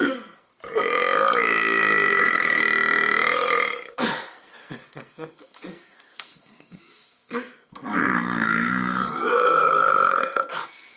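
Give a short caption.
A young man deliberately forcing out burps.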